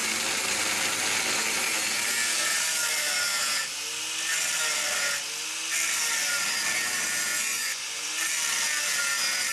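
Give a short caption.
Angle grinder with a cut-off disc cutting through the rusty steel rear crossmember of a Land Rover Defender 110: a steady loud grinding screech of the disc in the metal.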